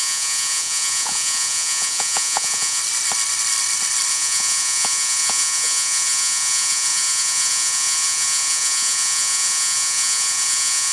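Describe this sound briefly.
LEGO Mindstorms NXT servo motors and their plastic gear trains whirring with a high, steady gear whine as the robot climbs a stair step.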